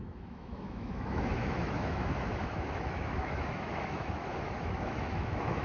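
LNER Azuma high-speed train passing at speed: a rushing noise of wheels on rail and air that builds about a second in, stays loud and eases off near the end. Wind buffets the microphone throughout.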